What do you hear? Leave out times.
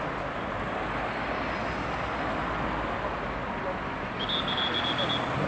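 Steady city street traffic noise from passing cars.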